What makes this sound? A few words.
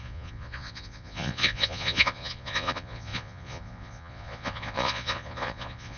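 pipe fitting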